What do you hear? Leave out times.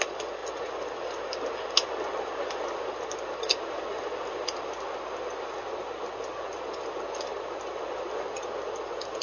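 Wood logs burning in a fireplace.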